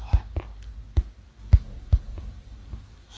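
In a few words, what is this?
handling noise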